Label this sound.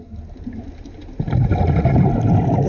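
underwater bubbles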